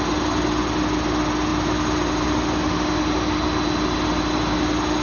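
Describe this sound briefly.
Mack Granite diesel garbage truck engine running at a steady raised speed, with a thin high whine alongside, while the truck-mounted crane works.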